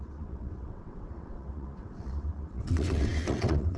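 A tight-fitting 3D-printed plastic part being forced by hand onto the end of a corrugated plastic hose. About three seconds in there is a second or so of plastic scraping and creaking as it is pushed on.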